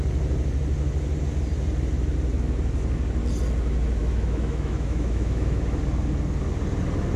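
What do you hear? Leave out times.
A small moorland waterfall and stream rushing steadily, with a low, uneven rumble of wind on the microphone that swells and drops.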